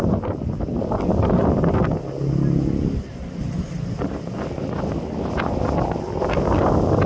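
Wind buffeting the microphone over the rush of churning sea water as a pilot boat runs alongside a cruise ship's hull. The noise comes in gusts and eases for a moment about two seconds in.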